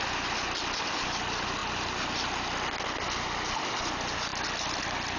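Footsteps crunching and rustling through dry fallen leaves, with scattered sharp crackles, the loudest a quick cluster about two and a half seconds in, over the steady rush of a shallow creek.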